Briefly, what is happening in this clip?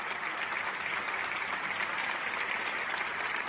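Audience applauding: dense, steady clapping that breaks out suddenly and holds at an even level.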